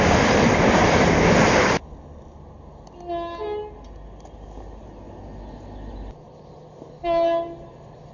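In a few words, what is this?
train horn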